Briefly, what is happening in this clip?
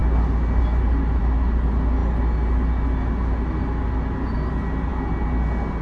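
Tobu 9050 series electric commuter train under way, heard in motor car MoHa 9552: a steady running rumble.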